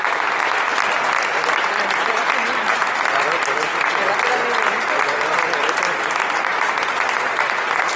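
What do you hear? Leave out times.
Audience applauding.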